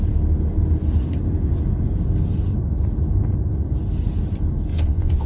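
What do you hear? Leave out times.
Steady low rumble of a moving car heard from inside the cabin, engine and tyres on a wet road.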